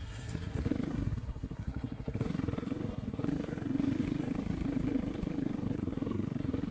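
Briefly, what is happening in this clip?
Motorcycle engine held at high, steady revs.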